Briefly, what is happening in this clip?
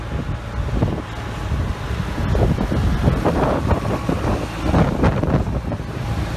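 Solis 50 hp tractor's diesel engine running as it drives past towing a Kane 20-tonne WBX halfpipe dump trailer, with tyre noise on the wet road and wind on the microphone.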